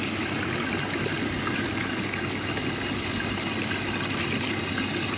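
Siemens washing machine's inlet valve letting water in, jetting through the detergent drawer and flushing the powder into the drum: a steady rushing of water with a faint hum, starting suddenly at the beginning.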